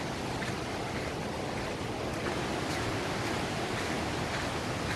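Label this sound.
footsteps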